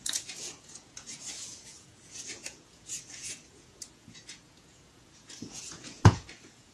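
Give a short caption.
Scissors snipping card paper and paper being handled: scattered small snips, rustles and taps.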